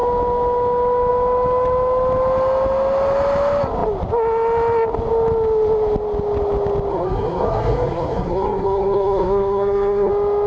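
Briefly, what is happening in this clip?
Porsche Carrera GT's 5.7-litre naturally aspirated V10 heard at its exhaust, accelerating through the gears.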